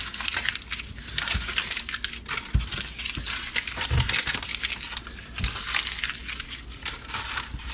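Paper entry slips being crumpled up by hand: a continuous crinkling and crackling, with a few dull thumps along the way.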